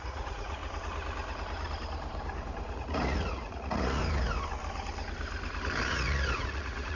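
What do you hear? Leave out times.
2003 Honda XL1000V Varadero's fuel-injected 1000 cc V-twin idling steadily.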